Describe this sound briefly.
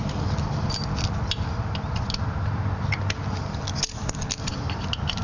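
Small metallic clicks, clinks and scrapes of pliers working a loosened freeze plug out of its bore in a Cummins 5.9L engine block, over a steady low hum.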